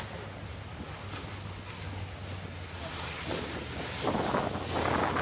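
Offshore powerboat engines running at speed over choppy water, with waves and wind buffeting the microphone under a steady low engine hum. A speedboat passes close in the second half, and the rush of its engine and spray swells there.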